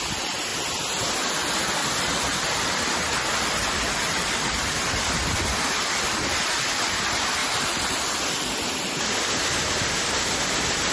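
Waterfall running, a steady, dense rush of falling water.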